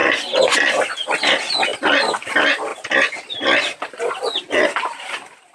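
Pigs, a sow with her litter of suckling piglets, making a rapid run of short grunting calls, about two a second, thinning out near the end.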